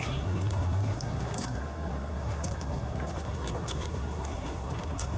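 A person quietly chewing a mouthful of noodles, with faint wet mouth clicks and a short click about a third of half a second in.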